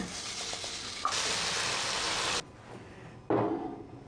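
Food sizzling in a frying pan as it is stirred, with a short clink about a second in and louder sizzling that cuts off abruptly. Near the end there is one sharp knock with a brief ring as a plate is set down on a table.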